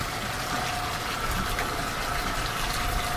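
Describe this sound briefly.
A boat's bilge pump running, its discharge splashing out of the hull outlet into the water, with a steady whine underneath.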